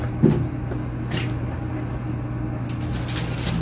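Tabletop autoclave being opened: its door latch handle turned and the chamber door swung open, with a knock and a few clicks. Near the end a sterilization pouch crinkles as it is lifted out, all over a steady low hum.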